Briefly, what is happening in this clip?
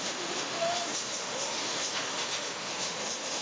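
Wet street sweepings and sludge pouring through a grate into a washing plant's feed hopper, a crackling rush of slurry.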